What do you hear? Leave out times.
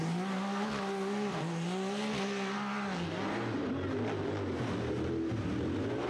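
UTV engines revving hard on a steep dirt hill climb. The pitch surges up and falls back again and again with each stab of the throttle.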